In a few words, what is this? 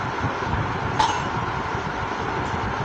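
background noise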